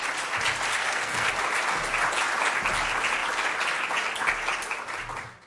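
Audience applauding steadily, fading out and cutting off near the end.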